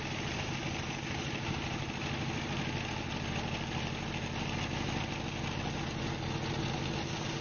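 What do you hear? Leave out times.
Sawmill band saw running with a steady machine hum while its blade cuts a log into slabs.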